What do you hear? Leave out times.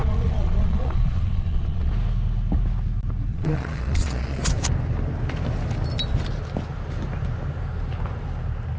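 Pickup truck engine idling steadily, with scattered knocks and clicks over it.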